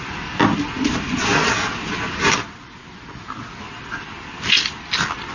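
Hands handling rubbery squishy toys on a wooden tabletop: a few short knocks and taps as the toys are picked up and set down, with a scraping rustle about one and a half seconds in.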